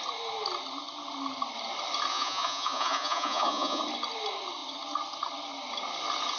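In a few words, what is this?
coffee machine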